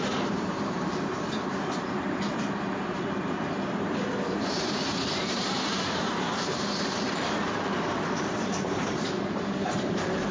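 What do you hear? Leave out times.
Electric tram pulling away from a stop and getting up to speed, heard inside the car.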